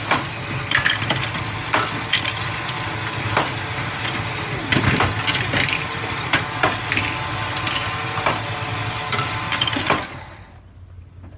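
LEGO Great Ball Contraption Archimedes-screw module running, driven by an M motor through gear reductions: a steady rattling clatter of plastic gears and parts with irregular sharp clicks. It stops abruptly about ten and a half seconds in as the battery box is switched off.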